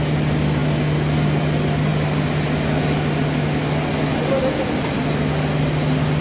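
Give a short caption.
Steady drone of running ammonia refrigeration plant machinery: a low electric-motor hum with a faint high whine.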